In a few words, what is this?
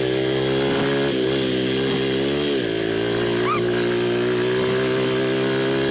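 dirt bike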